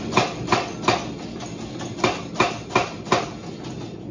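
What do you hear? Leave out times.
Power hammer striking a steel button-stamp die holding glowing-hot steel.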